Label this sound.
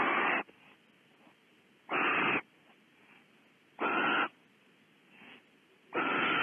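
barn owl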